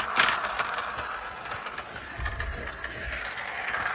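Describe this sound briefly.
Cat's-eye glass marbles rolling and rattling through a plastic marble run, with many sharp clicks as they hit the track and each other. After a few faint clicks.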